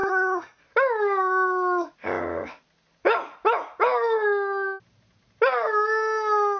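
A person imitating a dog's howl with their own voice: a series of short howls about a second long, each sweeping up quickly and then held on one pitch. About two and a half seconds in there is a breathy huff, followed by two quick yips before the next howl.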